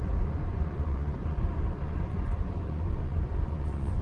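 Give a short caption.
Car road noise heard from inside the cabin while driving on a highway.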